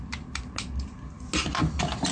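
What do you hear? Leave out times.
Small screws being driven into a TV remote's back cover with a precision screwdriver. There are scattered light clicks and scrapes.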